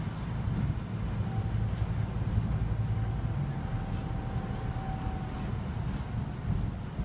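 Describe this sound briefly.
Scania Citywide LFA articulated city bus driving, heard from inside the passenger cabin.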